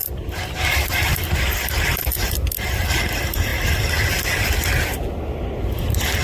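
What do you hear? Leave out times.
Fishing reel being cranked to bring in a hooked fish, its gears clicking in spells with a few short pauses. A low rumble of wind on the microphone runs underneath.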